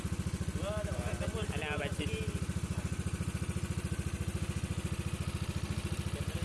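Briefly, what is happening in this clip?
The small motor of a bot penambang river ferry running steadily under way, a loud, even, low drone with a fine rapid pulse.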